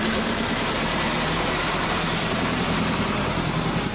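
An engine running steadily, a low drone whose pitch drops slightly about a second in.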